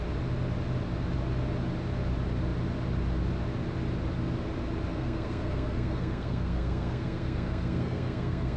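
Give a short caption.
Steady low hum of a stopped NJ Transit commuter train standing at the platform.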